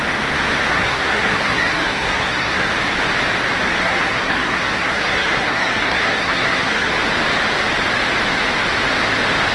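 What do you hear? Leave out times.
Steady rush of wind over the onboard camera microphone of an FPV model glider in flight, an even hiss that holds at one level throughout.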